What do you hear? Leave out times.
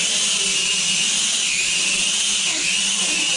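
MakeTheOne M2 (Mould King Super-F) mini quadcopter's motors and propellers whirring in flight: a steady high-pitched whine that wavers up and down in pitch.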